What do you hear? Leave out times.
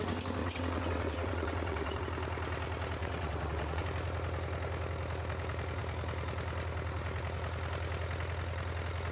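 Scout walk-behind tractor's engine running steadily under load while ploughing.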